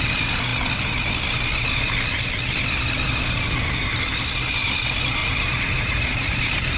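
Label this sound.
RC car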